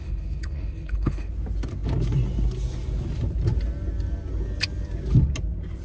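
Handling noises of a person twisting round in a car seat toward the back seat: scattered clicks, knocks and rustling, a creak of about a second near the middle, and a thump about five seconds in, over a low steady rumble.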